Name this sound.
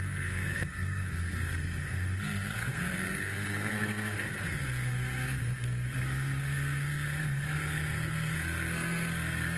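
race car engine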